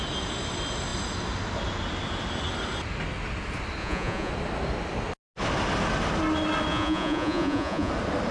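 Steady rumbling ambience of an elevated metro station, with a brief dropout to silence a little past halfway. After it, a steady low hum joins the noise.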